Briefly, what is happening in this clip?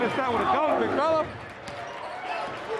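Basketball dribbled on a hardwood gym floor, over a steady hubbub of voices from the spectators and players.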